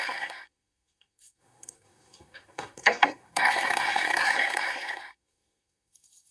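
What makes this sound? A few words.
buzzer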